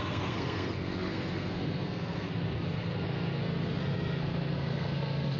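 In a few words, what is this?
vehicle engine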